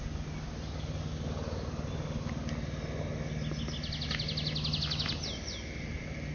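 A songbird sings a fast trill of rapidly repeated high notes lasting about a second and a half, ending in a couple of slurred notes. It sits over a low, steady background hum.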